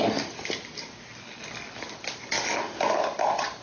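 Old slime being handled and pressed into a mixing bowl: soft sticky squelches and scattered small clicks, with a sharp click right at the start and a denser stretch of squishing near the end.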